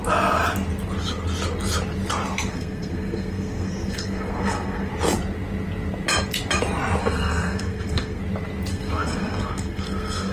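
Close-up eating sounds: slurping crab and corn soup from a ceramic bowl and chewing, with wet mouth clicks. Two sharp clicks about six and a half seconds in are the loudest.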